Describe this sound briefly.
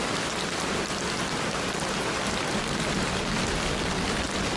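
Steady rain, an even hiss of falling drops.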